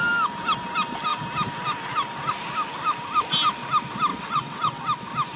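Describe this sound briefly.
Large gull giving its long call: two drawn-out notes.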